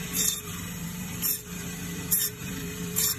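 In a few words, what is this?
bandsaw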